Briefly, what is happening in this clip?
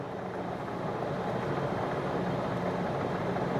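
Metal lathe starting up suddenly and running steadily under a single-point threading pass on a small brass ring.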